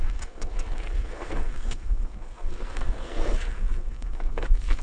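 Wind buffeting the microphone on a small boat at sea, a heavy, uneven low rumble over the wash of choppy water along the hull.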